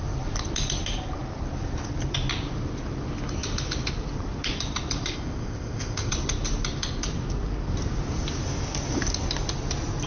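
Scattered light, sharp clicks in small irregular clusters from a Ragdoll kitten moving about on a tiled floor, over a low steady room hum.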